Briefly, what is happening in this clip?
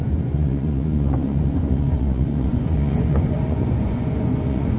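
Narrow-gauge forest railway train running with a steady low rumble, a few light clicks over the track.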